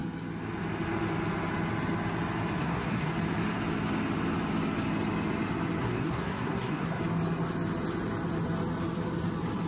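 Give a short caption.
A White 140 tractor running steadily under load, driving a New Holland 790 forage chopper that picks up a windrow and blows the chopped crop into a forage wagon.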